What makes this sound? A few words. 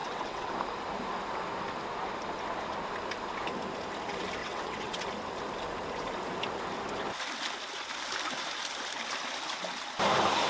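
water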